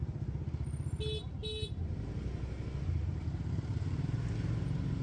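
Small motorbike engines running at low speed in close traffic, with a vehicle horn beeping twice in quick succession a little over a second in.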